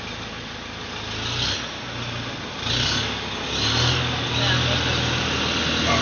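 A low engine rumble, like a motor vehicle running nearby, growing louder about three seconds in, with a few short bursts of hiss.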